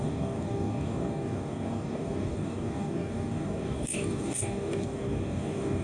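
Boat engine running steadily with a low hum. Two sharp clicks come half a second apart about two-thirds of the way through.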